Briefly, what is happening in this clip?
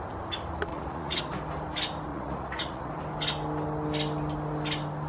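Male Nuttall's woodpecker calling.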